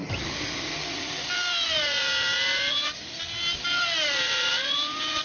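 Electric plunge router running and cutting into a wooden door-frame piece. Its motor whine drops in pitch twice as the bit takes load in the wood, then recovers each time.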